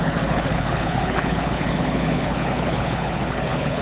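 Mercedes-AMG E63 S's 5.5-litre twin-turbo V8 idling steadily through a straight-piped exhaust, an even low rumble with no revving.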